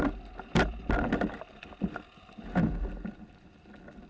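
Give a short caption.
Underwater swimming noise heard through a waterproof camera housing: water rushing past with irregular knocks and thumps of handling against the housing.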